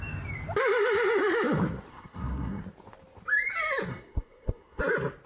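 Horse whinnying: a long quavering whinny starting about half a second in, followed by two shorter falling calls.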